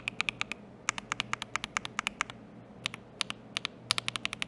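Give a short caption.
Typing on a mechanical keyboard with Akko CS Silver linear switches lubed with Krytox 205G, in a Tofu65 V3 with a brass plate and double-shot PBT ASA-profile keycaps. Fast runs of keystrokes with brief pauses between them.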